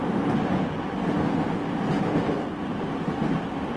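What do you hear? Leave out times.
Running sound inside a JR East E217-series electric multiple unit, recorded in a motor car: a steady rumble of wheels on rail and running gear with a faint steady whine, the train moving at speed throughout.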